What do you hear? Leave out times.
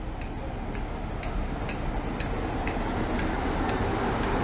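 Class 47 diesel locomotive's Sulzer twelve-cylinder engine running as the locomotive passes close by, growing louder.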